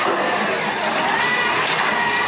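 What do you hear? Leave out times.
CNG Autocar ACX garbage truck with a Dadee Scorpion automated side-loader running, its engine and hydraulics whining and rising and falling in pitch as the arm reaches out, grips a cart and lifts it to dump, with scattered sharp knocks and bangs of the cart and arm.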